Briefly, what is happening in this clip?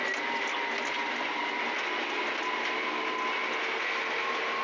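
Diesel engine of a Komatsu 400 articulated dump truck running under load, heard from inside the cab, its whine creeping slightly up in pitch as the truck gathers speed. Frequent small clicks and rattles sound over it.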